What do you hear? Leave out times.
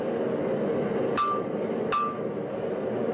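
Hand hammer striking a glowing 4140 steel hammer head on an anvil, each blow a sharp strike with a short ringing ping. Two single blows come first; after a pause, irregular runs of blows follow. A steady droning noise runs underneath throughout.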